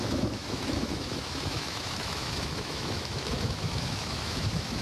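Hard, steady rain pouring down in a thunderstorm, with thunder rumbling low underneath throughout.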